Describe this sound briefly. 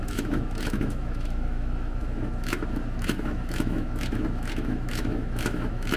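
Trane outdoor air-conditioning condensing unit running steadily, its compressor and condenser fan giving a low, even hum, as the system is pumped down.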